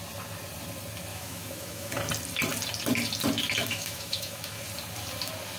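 Puri deep-frying in hot oil: a steady sizzle, with a burst of crackling and spattering about one and a half seconds in that lasts a couple of seconds as the puri puffs up.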